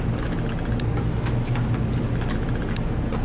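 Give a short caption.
Eating sounds at a table: irregular sharp little clicks and taps of a fork on a plate and of chewing, over a steady low hum.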